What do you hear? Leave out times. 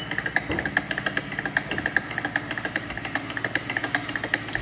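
A motor or engine running steadily with a low hum.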